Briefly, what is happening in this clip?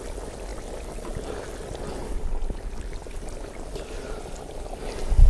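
Hot water in a steaming cast-iron kazan bubbling and rushing as a cloth bundle of soaked rice is lowered into it.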